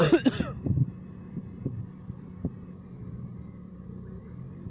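Sports car engine idling steadily, with a brief loud burst of a man's voice in the first second.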